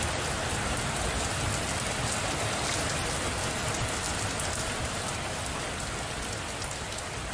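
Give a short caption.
Steady rain falling on a surface: an even hiss with now and then a sharper drop hit.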